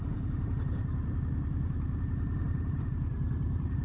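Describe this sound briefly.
Harley-Davidson Low Rider S V-twin engine running steadily at a constant cruise. Its low, even firing pulse is picked up by a helmet-mounted camera.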